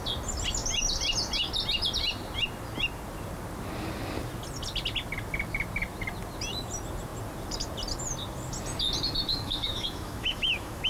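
Birds singing outdoors: bursts of quick high chirps and trills, then a run of evenly spaced repeated notes, about three a second, near the end, over a low outdoor background noise.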